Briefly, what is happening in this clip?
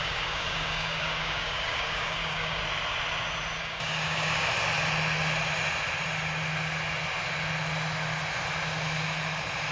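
Jet airliner engines running steadily as a departing jet climbs away.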